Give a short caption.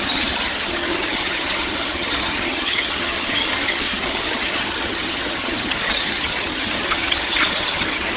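Steady background hiss with scattered light clicks of plastic toy parts being picked up and set down.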